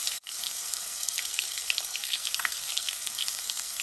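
Minced garlic deep-frying in hot oil in a wire spider strainer: a steady sizzle with many small crackles and pops, breaking off very briefly about half a second in.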